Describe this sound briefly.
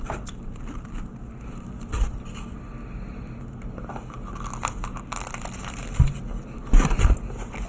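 A person eating close to the microphone: scattered short clicks and rustles of chewing and food handling.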